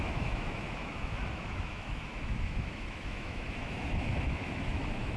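Sea waves breaking and washing onto the shore in a steady rush, with wind rumbling on the microphone.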